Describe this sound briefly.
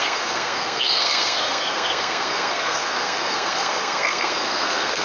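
Steady high insect trill.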